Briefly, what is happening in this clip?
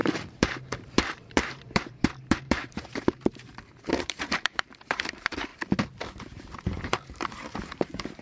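Hardware screws being pressed and pried out of a plastic blister card. The blister plastic gives a rapid, irregular run of sharp clicks and cracks, with crinkling between them.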